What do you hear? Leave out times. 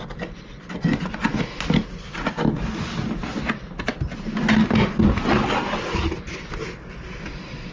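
Cardboard box being opened and unpacked by hand: irregular scrapes, rustles and bumps of cardboard flaps and packing material.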